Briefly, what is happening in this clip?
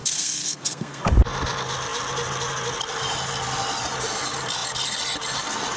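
TIG welding arc on thin aluminum sheet.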